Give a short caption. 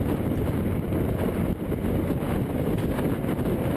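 Steady, loud wind rush and road noise on a camera mounted outside a car at speed, with the engine note rising faintly under acceleration a few times.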